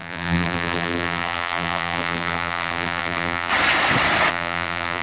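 An Isuzu Bighorn SUV wading through a flooded, muddy track: a steady rush of water splashing around its wheels over its running engine, starting about half a second in.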